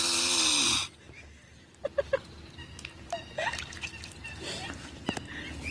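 Mute swan hissing loudly for about a second at the start, then stopping. After that come soft short calls from the swans and faint dabbling splashes as they feed at the water's surface.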